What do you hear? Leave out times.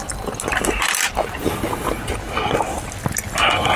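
Close-up eating sounds: a man chewing mouthfuls of mixed rice, with a wooden spoon clicking and scraping against a stainless steel bowl. A few loud breaths break in.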